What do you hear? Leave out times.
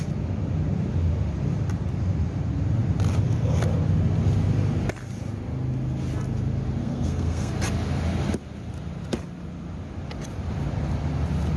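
A cardboard box being slit open with a small blade and its flaps pulled back: scraping and short clicks of cardboard and tape, over a steady low rumble.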